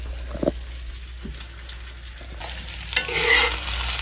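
Food frying in a pan on the stove, with a steady sizzle, a couple of light knocks in the first two seconds, and the sizzling growing louder about three seconds in.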